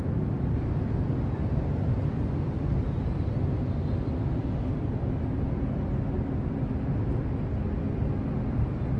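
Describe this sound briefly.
Steady drone of city street traffic, cars and motorbikes blending into one continuous rumble heard from high above the street.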